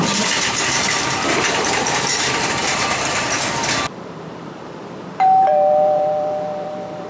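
Doorbell chime: a higher 'ding' followed by a lower 'dong' that ring out slowly, about two seconds after busy background noise with clatter cuts off.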